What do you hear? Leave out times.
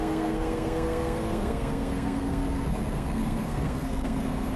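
Porsche 991.1 GT3's naturally aspirated 3.8-litre flat-six heard from inside the cabin under hard acceleration.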